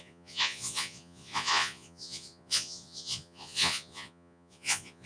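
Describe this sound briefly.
Blue painter's tape being torn into short strips and pressed down on folded black plastic sheeting: short ripping and crinkling noises with pauses between them.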